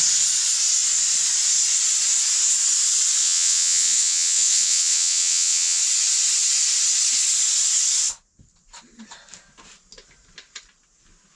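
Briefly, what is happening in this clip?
Aluminium pressure cooker on a wood fire venting steam.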